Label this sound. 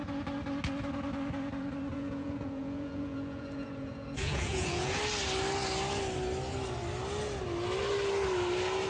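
car engine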